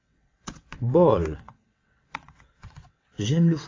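Computer keyboard being typed: a handful of separate key clicks, most of them in a quick cluster between about two and three seconds in. A short spoken word comes about a second in, and speech starts again near the end.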